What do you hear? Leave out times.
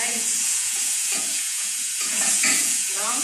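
Kitchen work at a sink and stove: a steady hiss under many short clinks and knocks of dishes and utensils.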